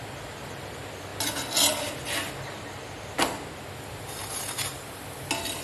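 Slotted steel spatula scraping and clinking against a cast-iron tawa while turning a chapati, with one sharp knock about halfway through, over a steady low hum.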